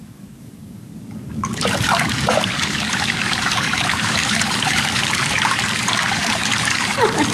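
Water trickling and running over a rocky cave floor. It starts suddenly about one and a half seconds in, after near silence, and keeps up a steady trickle.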